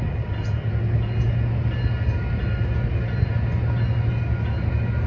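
A passenger train's diesel locomotive running steadily, a deep, even hum with faint steady whines above it.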